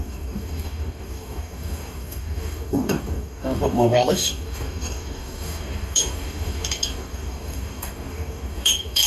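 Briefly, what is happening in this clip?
A spoon scraping and knocking against a metal cooking pot as potato salad is mixed.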